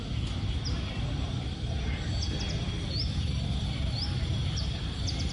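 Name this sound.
bird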